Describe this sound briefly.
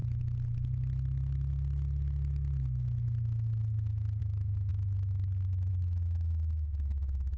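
Motor scooter engine running under the rider, heard close from a camera mounted on the scooter.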